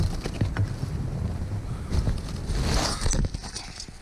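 Close handling of a metal snap clip on a trap's wire: scattered sharp clicks and knocks over rustling and wind noise on the microphone, with the loudest knock just after three seconds in.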